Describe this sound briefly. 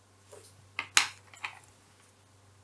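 Coloured pencil scratching faintly on paper as a word is written by hand, with a few sharp taps and clicks of the pencil against paper and desk. A low steady hum runs underneath.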